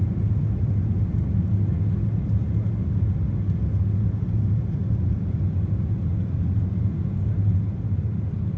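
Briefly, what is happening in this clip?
Cabin noise aboard an Embraer 190 taxiing on the ground: a steady low rumble from its GE CF34 turbofans at low thrust and the airframe rolling over the pavement, with no spool-up for takeoff.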